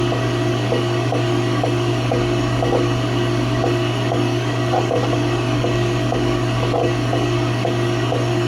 Ln., Sec., Zhongyang N. Rd., Beitou Dist - Open the host computer
Sound computer's hard drive, Zoom H6